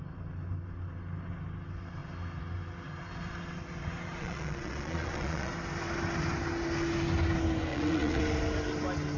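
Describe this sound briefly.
A 250 hp Mercury outboard motor running steadily.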